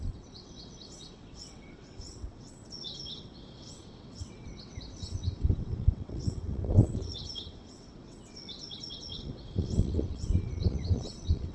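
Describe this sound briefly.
Several small birds calling over and over in short, quick phrases of high notes, with irregular gusts of wind rumbling on the microphone underneath.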